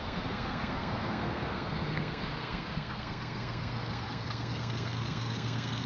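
Ram heavy-duty dump truck being driven up and pulling in close, its engine running with a steady low hum that sets in about two and a half seconds in, over a constant rushing noise.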